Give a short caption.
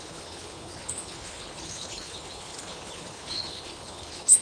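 Small woodland songbirds chirping and singing over quiet forest ambience.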